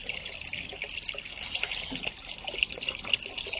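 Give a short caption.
Water trickling and splashing in a garden pond: a steady patter of fine drips that grows gradually louder.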